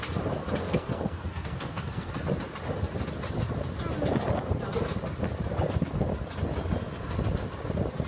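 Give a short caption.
Open passenger car of a small ride train rolling along its track.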